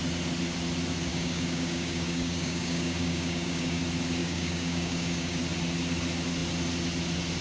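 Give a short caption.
A steady low hum with even hiss, like a machine or fan running.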